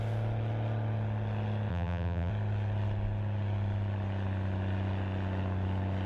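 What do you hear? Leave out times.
Mercedes-Benz MB Trac 1500's turbocharged six-cylinder diesel engine running hard under load as the tractor pulls the weight sledge. It runs at a steady pitch.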